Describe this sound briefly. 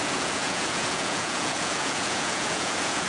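Rocky stream cascading over boulders: a steady rush of water.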